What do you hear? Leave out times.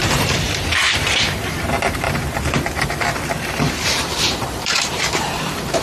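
Hands working the plastic door trim around a car's side-mirror mount: irregular clicks, taps and rubbing, with a few sharper knocks.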